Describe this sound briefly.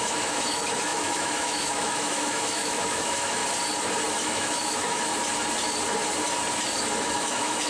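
Cylinder honing machine running its 220-grit stones in a Ford Model A engine block bore under a flood of honing oil.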